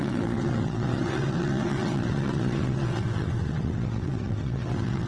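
A motor vehicle's engine running at a steady speed, a constant low hum under road noise.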